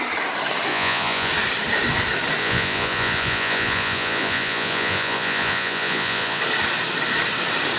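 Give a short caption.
Front-loading washing machine with water hissing steadily into the drum as it overfills, the sudsy water climbing up the door glass.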